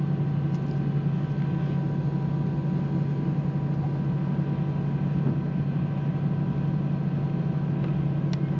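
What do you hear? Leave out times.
Airbus A319 cabin noise while taxiing: a steady, loud drone of the jet engines.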